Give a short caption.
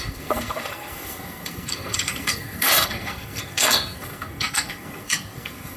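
Small metal clinks and clicks of bolts and nuts being fitted by hand into a steel drift trike frame, with a few louder clanks of metal on metal.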